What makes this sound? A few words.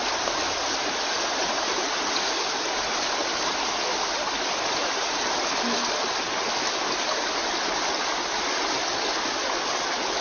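fish tank water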